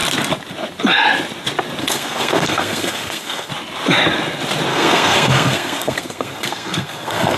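Black plastic garden cart knocking and scraping as it is heaved up and tipped over the edge of a wooden raised bed, then a load of compost sliding out in a rushing pour about four and a half to five and a half seconds in.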